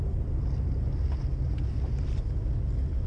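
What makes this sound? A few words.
wind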